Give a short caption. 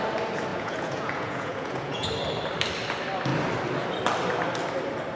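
Table tennis balls clicking irregularly off bats and tables from several matches played at once, over background chatter.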